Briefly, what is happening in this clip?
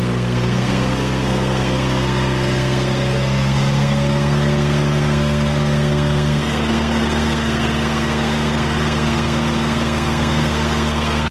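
A boat's engine running steadily, its low drone stepping slightly up and down in pitch a few times.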